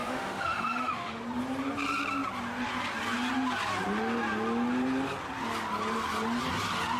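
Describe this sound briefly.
A car doing donuts.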